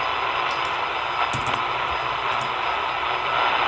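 Shortwave radio static from a Tecsun PL-330 receiver, a steady hiss while tuned to a weak signal that cannot be made out, with a few faint clicks.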